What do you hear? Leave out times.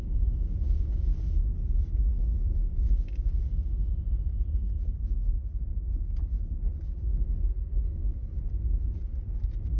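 Steady low rumble of a car driving, engine and road noise heard from inside the cabin, with a few faint clicks.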